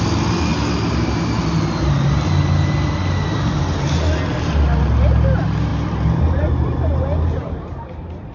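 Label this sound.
monster truck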